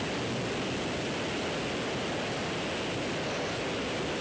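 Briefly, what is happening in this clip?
Steady, loud rush of wind blasting across the microphone in skydiving freefall, with no engine tone to be heard.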